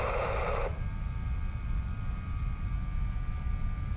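Air traffic control radio channel between transmissions: a short hiss of static that cuts off about a second in, then a steady low rumble with a faint hum.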